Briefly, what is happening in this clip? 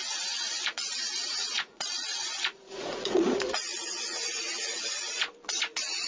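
Handheld rotary tool with a small wire wheel, run in repeated short bursts against an outboard lower unit gearcase to strip the paint where it is about to flake off.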